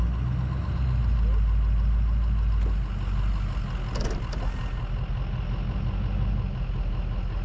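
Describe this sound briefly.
Ford F-250's 6.0 L Power Stroke diesel V8 running steadily while the truck pushes snow with a stainless Boss V-plow, with sharp clacks and knocks now and then.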